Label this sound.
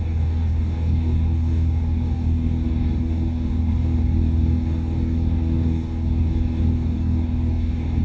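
airplane engine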